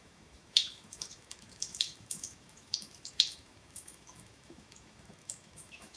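Water forced by a hand-pushed syringe through a small test filter, spattering and dripping faintly into a sink: a quick run of small drips and splashes that starts about half a second in, is thickest for the next few seconds, then thins out.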